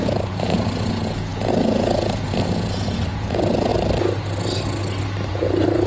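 A nursing domestic cat purring: a steady low purr that swells louder about every two seconds.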